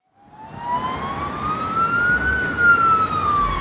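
Emergency vehicle siren in a slow wail, fading in about half a second in, its pitch rising slowly and then falling again.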